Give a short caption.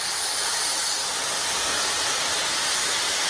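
Steam locomotive 3801, a New South Wales C38-class Pacific, venting steam as it departs: a loud, steady hiss heard from close above the engine.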